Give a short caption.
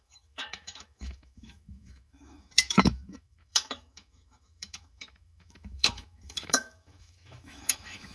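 Irregular metal clicks, clinks and scrapes of a wrench working at a PCV valve in an engine bay.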